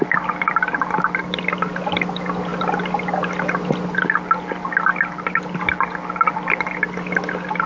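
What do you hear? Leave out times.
Stream water heard underwater through a GoPro in its housing: a dense, irregular patter of small pops and crackles from the trickling flow over a steady low hum.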